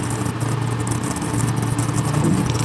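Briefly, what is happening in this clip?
Steady hiss of rushing air from a small electric blower.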